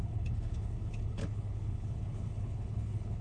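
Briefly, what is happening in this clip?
Steady low rumble of a car's engine and tyres heard from inside the cabin while driving slowly.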